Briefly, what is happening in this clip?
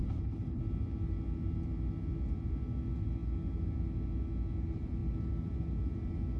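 Boeing 737-800's CFM56-7B turbofans running at high thrust, heard inside the cabin: a loud, steady rumble with several held tones over it, the fan 'buzzsaw' from the blade tips turning faster than sound.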